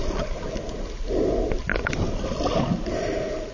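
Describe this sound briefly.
Muffled underwater sound picked up by a camera below the surface: water sloshing and bubbling in uneven surges, with a few short sharp pops and clicks.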